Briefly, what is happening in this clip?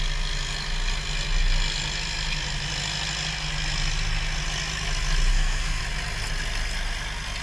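John Deere 6120 tractor's diesel engine running steadily while pulling a three-furrow plough.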